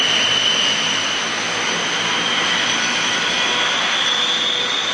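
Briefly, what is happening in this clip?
Vickers Viscount's Rolls-Royce Dart turboprop engines running with their high, steady whine, which drifts slowly up and down in pitch.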